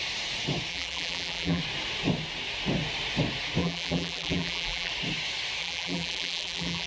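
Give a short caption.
German freight steam locomotive working away under load: a loud steady hiss of steam from the open cylinder drain cocks over its exhaust beats.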